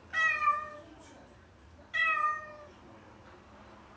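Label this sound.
cat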